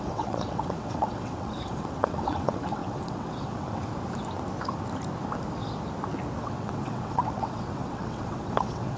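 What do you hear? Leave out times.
Raindrops falling into a shallow puddle: small, irregular drips and plinks over a steady hiss.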